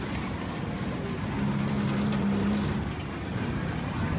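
Street traffic: a motor vehicle's engine hums past, swelling to its loudest around the middle and then easing off.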